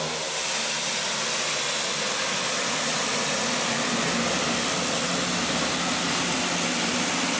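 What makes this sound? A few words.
turboprop aircraft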